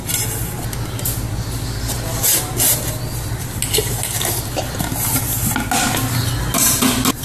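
Stainless steel cake pan being turned upside down onto a plate and handled: scattered clinks, taps and scrapes of metal on the plate, with the loudest knocks about six and a half seconds in. A steady low hum runs underneath.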